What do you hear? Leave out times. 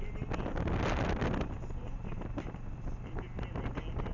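Motorcycle engine running while riding, under heavy wind buffeting on the microphone.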